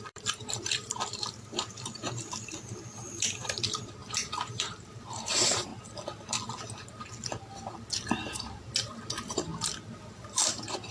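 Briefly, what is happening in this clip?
Close-miked wet squelching and clicking of cooked rice being mixed with curry gravy by hand on a steel plate, together with chewing.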